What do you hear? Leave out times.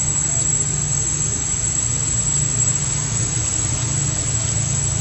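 Steady background ambience: a low hum with a constant high-pitched whine over it, and no distinct knocks or splashes.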